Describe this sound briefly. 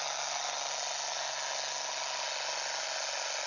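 International 966 tractor engine running flat out under heavy load as it pulls the weight-transfer sled, a loud, steady roar with a steady low drone underneath.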